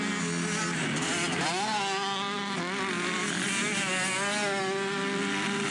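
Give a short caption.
Motocross dirt-bike engines revving hard through the corners and accelerating away, the pitch climbing and dropping with throttle and gear changes.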